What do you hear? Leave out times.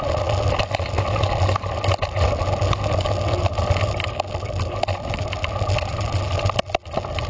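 Mountain bike riding fast down a dirt trail, heard through a handlebar-mounted camera: a steady loud rush of wind on the microphone and tyre noise, with fine rattling clicks from the bike.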